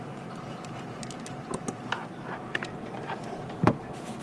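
Scattered light clicks and taps of a computer keyboard being worked, with a duller knock just before the four-second mark.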